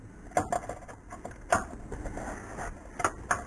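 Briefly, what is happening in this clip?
Irregular metal clicks and knocks as a wrench and washer spacers are worked in at the bolts of a Chrysler Sebring's lower door hinge.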